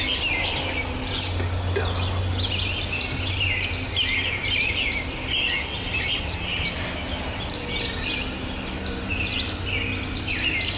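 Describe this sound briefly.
Songbirds chirping and singing continuously, several at once with overlapping quick chirps and trills, over a low steady hum.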